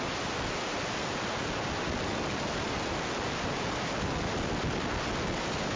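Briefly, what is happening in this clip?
Steady, loud rushing hiss with no distinct tones, like wind blowing across the microphone, masking anything else.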